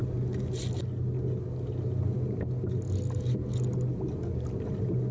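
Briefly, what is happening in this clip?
Steady low rumble with a hum: water and wind noise on the kayak-mounted camera while the kayak is towed about by a hooked fish.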